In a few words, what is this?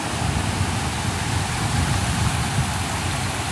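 ocean surf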